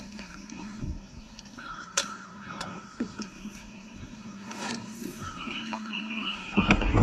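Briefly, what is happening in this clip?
Wild birds calling and singing around the lake shore, short repeated calls coming and going, over a steady faint high-pitched drone. Scattered clicks and knocks from the kayak.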